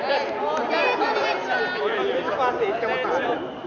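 A group of people chattering and calling out at once, many voices overlapping with no single voice clear.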